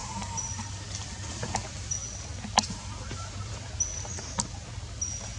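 Outdoor ambience: a short, high, thin note repeats about every second and a half over a low steady hum, with a few sharp clicks, the loudest near the middle.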